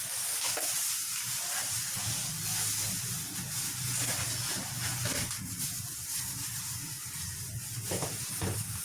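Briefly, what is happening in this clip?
Cardboard shipping box being cut open and unpacked by hands in crinkly plastic gloves: rustling, scraping and small clicks of cardboard and plastic film.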